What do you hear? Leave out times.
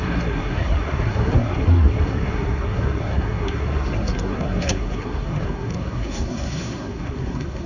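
A car's engine and tyre rumble heard from inside the cabin, steady and low.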